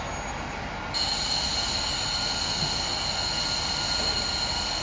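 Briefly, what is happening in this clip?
KiHa 48 diesel railcar rolling slowly into a platform and braking to a stop.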